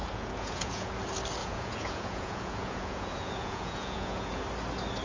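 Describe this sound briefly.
Yard ambience: a faint steady hum under scattered sharp ticks.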